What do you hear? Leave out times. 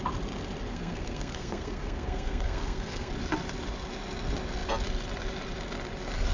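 Corn tortilla tacos filled with beef and cheese frying in oil in a frying pan, with a steady sizzle.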